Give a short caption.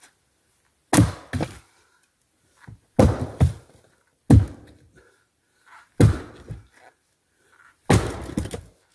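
Fiskars X25 splitting axe chopping into a eucalyptus hardwood trunk.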